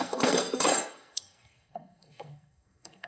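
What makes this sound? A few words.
hand tools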